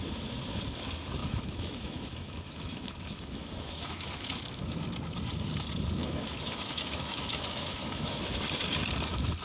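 Wind buffeting the microphone and water rushing past the hull of a Hobie 16 catamaran under sail, a steady noisy rush with a low rumble and a hiss. The low rumble drops off suddenly near the end.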